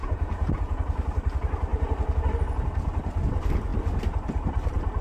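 Motorcycle engine running steadily at low revs as the bike rolls slowly over a dirt track, with one sharp knock about three-quarters of half a second in.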